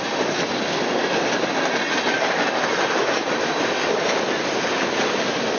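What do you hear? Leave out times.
Coal hopper cars of a long freight train rushing past at speed: a steady, loud rumble and rush of steel wheels on rail, with a rapid clickety-clack of wheels passing over rail joints.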